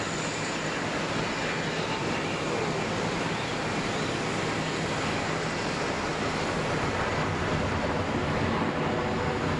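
Airbus A380 jet airliner rolling out after touchdown: the steady rushing noise of its four jet engines, growing a little louder near the end.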